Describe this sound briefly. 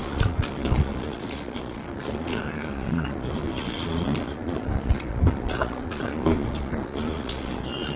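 Close-miked eating by hand: chewing and biting, with the soft squish and clicks of fingers mixing rice and curry on a metal plate.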